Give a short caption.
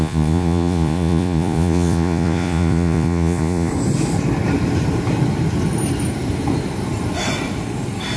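Keihan 600 series two-car tram running past close by on street track.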